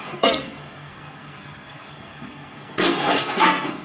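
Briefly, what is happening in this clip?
Metal kitchenware clinking and knocking.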